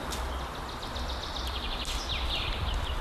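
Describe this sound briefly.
Songbirds singing, with repeated fast trilled phrases, over a steady low rumble; a few short sharp clicks.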